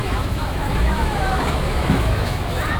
Ln., Sanmin Rd., Changhua City - in the traditional market
Walking in the traditional market